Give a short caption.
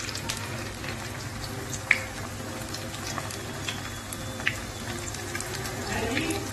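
Samosas frying in shallow oil in a pan.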